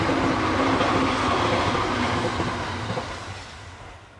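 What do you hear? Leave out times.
E353 series electric limited express train approaching and passing.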